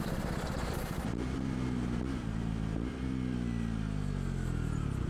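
KTM Duke 125's single-cylinder engine, fitted with an Akrapovic exhaust, pulling hard under acceleration. The revs rise, dip and rise again, then fall away slowly.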